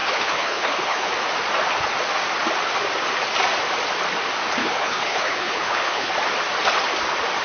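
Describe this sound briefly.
Steady rush of waterfall water running into a rocky pool, with a few brief louder splashes standing out.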